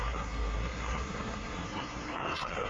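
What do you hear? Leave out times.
Powerline interference heard through a Kenwood TS-480 transceiver's receiver: a harsh, steady static hiss full of crackles.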